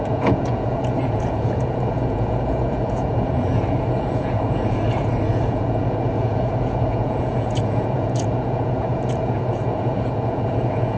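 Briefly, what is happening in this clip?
Steady low hum inside a parked car's cabin, the running car's background drone, with a few faint clicks and soft chewing over it.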